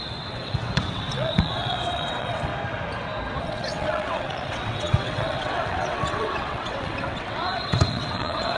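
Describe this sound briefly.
Indoor volleyball play in a large, echoing hall: sharp slaps of the ball being struck and short high-pitched squeaks recur over a steady hubbub of voices.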